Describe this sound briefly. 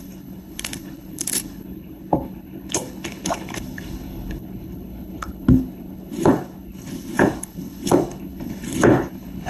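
Kitchen knife slicing radishes on a wooden cutting board.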